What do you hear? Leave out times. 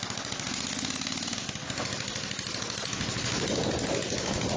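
A 10 hp Tecumseh single-cylinder vertical-shaft lawnmower engine running loudly on a go-kart as it drives, its fast firing pulses steady.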